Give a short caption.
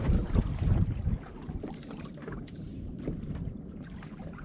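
Water slopping against the hull of a small boat at anchor in a choppy swell, with wind buffeting the microphone.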